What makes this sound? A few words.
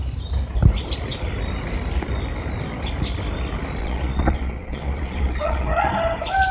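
bird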